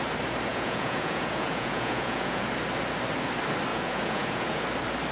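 Steady rushing noise from a fish-processing line on a trawler's factory deck, even and unbroken, with a faint low hum under it.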